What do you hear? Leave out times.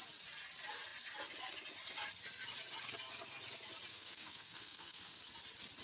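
High-pressure water jet blasting the steel body of a tractor trailer to strip off old paint: a steady, loud hiss that starts suddenly and runs unbroken, with a low hum beneath it.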